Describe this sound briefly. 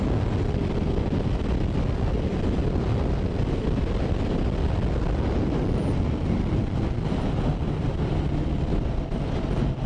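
Kawasaki Ninja 1000 motorcycle running at highway cruising speed, its engine note a faint, slowly shifting pitch under a heavy, steady rush of wind over the helmet-mounted microphone.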